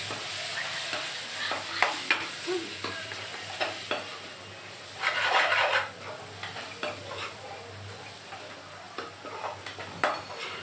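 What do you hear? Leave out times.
A perforated metal spoon stirs and scrapes a thick masala sizzling in a metal kadai. Frequent clinks of the spoon against the pan sound over a steady frying hiss.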